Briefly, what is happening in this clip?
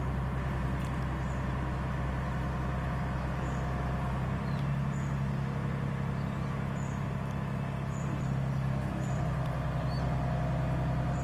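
Diesel engine of a mobile crane running steadily while it holds and positions a bridge span.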